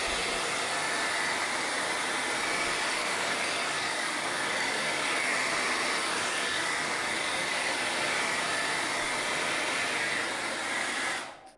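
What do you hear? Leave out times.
Hand-held hair dryer with a diffuser attachment blowing steadily on a dog's fur, a constant rushing whoosh.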